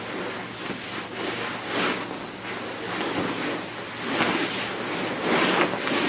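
Nylon sleeping bag and inflatable sleeping pad rustling in irregular swishing swells as a person shifts and rolls onto her side. The swells are loudest about four and five and a half seconds in.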